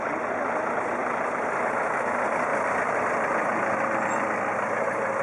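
Engine and tyre noise of a fire brigade command van driving up and passing close by, a steady rumble that swells slightly midway.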